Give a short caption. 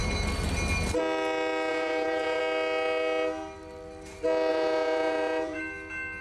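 Locomotive horn of an approaching passenger train.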